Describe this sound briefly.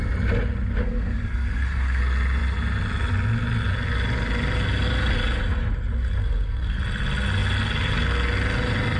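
Demolition derby car's engine heard from inside the cabin, running hard and revving up and down repeatedly, with a few sharp knocks along the way.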